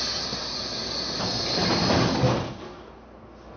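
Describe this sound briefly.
Athens Metro Line 1 train's sliding doors closing.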